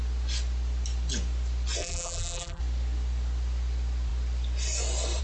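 Instant ramen noodles slurped from a bowl twice, short noisy sucks about three seconds apart, with a few faint clicks before the first. A steady low hum runs underneath.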